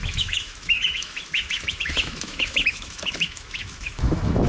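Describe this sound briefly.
A brood of ducklings peeping rapidly and continuously, excited at being offered mealworms, with many small clicks among the peeps.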